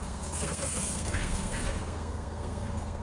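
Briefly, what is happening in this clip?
Interior of a moving trolleybus: steady road rumble.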